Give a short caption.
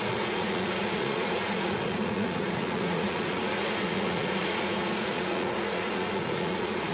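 Handheld butane gas torch burning steadily against a small traditional popcorn machine: a continuous, even hiss with no breaks.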